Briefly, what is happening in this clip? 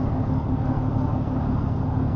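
Heavy truck's diesel engine running steadily while driving, heard from inside the cab as a continuous low drone.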